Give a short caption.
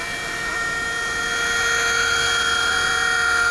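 Nine Eagles Solo Pro 270a electric RC helicopter in flight.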